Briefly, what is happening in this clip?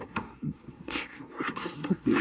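Handling noise: irregular knocks, taps and rustles as stuffed toys are moved around by hand.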